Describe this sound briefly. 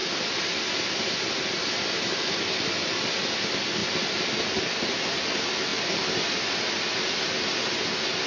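Weco Pink Power ground fountain firework burning: a steady rushing hiss of sparks, slowly getting louder as the fountain builds.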